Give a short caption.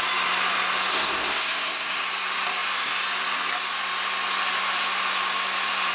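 Bosch GTS 254 table saw's 1,800 W motor running as its 254 mm blade cuts through a wooden board at a 45-degree mitre, a loud steady sawing noise over a motor hum.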